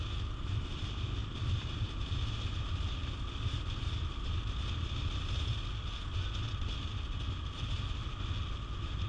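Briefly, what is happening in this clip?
Wind buffeting the microphone of a camera on a moving motorcycle, over the steady drone of the bike and its tyres at cruising speed. The noise is loud and even, with no change in speed.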